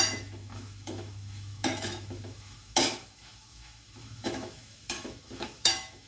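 Metal spatula stirring and scraping chopped tomato, onion and capsicum masala around a stainless steel frying pan, in irregular strokes about once or twice a second.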